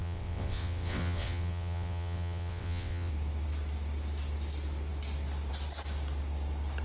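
Light scattered clicks and taps of a cat's paws and claws on a laminate floor as it bats at and pounces on a small object, over a steady low hum.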